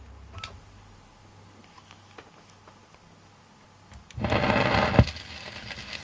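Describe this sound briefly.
Low hum with a few faint clicks.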